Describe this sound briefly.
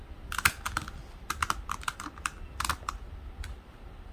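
Hard plastic pieces of a Rua cube puzzle clicking and rattling as they are handled and pushed into the puzzle's core: clusters of small quick clicks, with a couple of short pauses.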